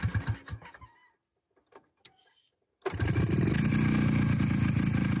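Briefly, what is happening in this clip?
Snowmobile engine on a converted lawn mower being pull-started.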